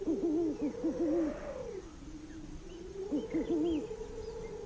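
An owl hooting in two short runs of quick hoots, one at the start and another a little past halfway, over a faint steady droning tone.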